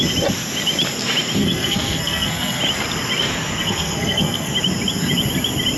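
Night chorus of insects: many short chirps overlapping at an uneven pace, over a steady high-pitched drone. There is a little rustling of movement through grass near the start.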